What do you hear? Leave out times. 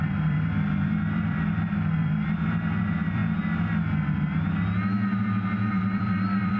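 DJI F550 hexacopter's six motors and propellers whirring steadily in flight, heard from the craft itself.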